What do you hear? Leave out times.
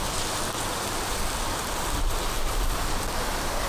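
Skewered minced-chicken kebabs sizzling over a charcoal grill.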